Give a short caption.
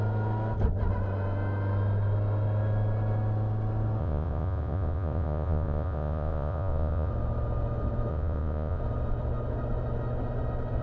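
Citroën C2 R2 rally car's four-cylinder engine heard from inside the cabin, cruising steadily with a loud low drone.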